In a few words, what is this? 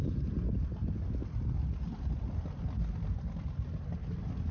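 wind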